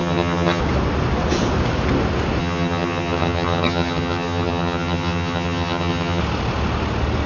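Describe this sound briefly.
Busy city street traffic.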